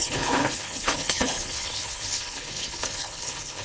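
Chopped onion, garlic and green chilli sizzling in oil in a steel kadai as they are lightly browned. A steel spatula scrapes and clinks against the pan several times in the first second and a half of stirring.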